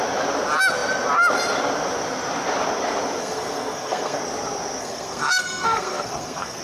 geese honking honk
Canadian geese honking in river with crickets and fish jumping. City BG noise with overhead subway train pass in distance.
Channel.
crickets, geese, squawk, subway